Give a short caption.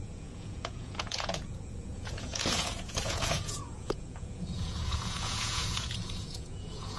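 Plastic vermicelli packet crinkling as it is handled and opened, in a string of short rustling bursts.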